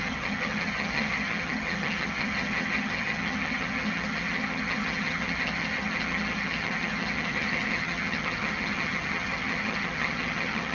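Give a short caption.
1984 Chevrolet C20's 6.2-litre V8 diesel idling steadily.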